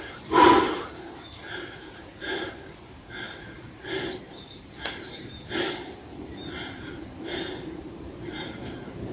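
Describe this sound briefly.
A man's breathing during a bodyweight exercise.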